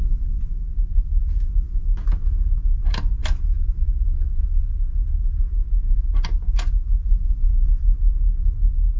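Steady low drone of a ferry's engines heard inside a passenger cabin, with two pairs of sharp clicks from a wall lamp's push-button switch being pressed and released, the second pair turning the light on.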